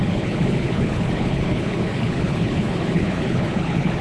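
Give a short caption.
Helicopter engine and rotor running steadily in flight, heard inside the cabin as a loud, even drone.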